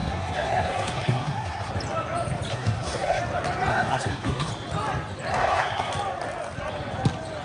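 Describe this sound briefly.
Volleyballs being struck and hitting the court during play, with players' shouts and crowd voices throughout.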